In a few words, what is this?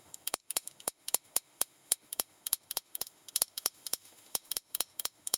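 hammer and punch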